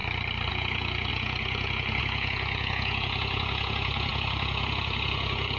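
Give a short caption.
Farm tractor's diesel engine running steadily under load, pulling a tine cultivator and wooden levelling plank through tilled soil.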